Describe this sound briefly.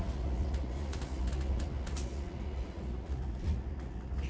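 Stockholm metro train running at speed, heard from inside the carriage: a steady low rumble of the wheels on the track with a faint steady whine above it.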